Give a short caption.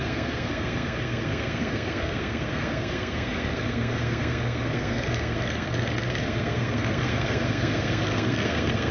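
Class 09 diesel shunter's engine running as the locomotive approaches, a low hum growing steadily louder as it nears.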